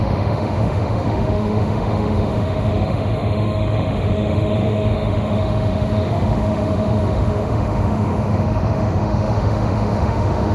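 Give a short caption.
Engine-driven inflation fans running steadily, blowing cold air into hot-air balloon envelopes lying on the ground.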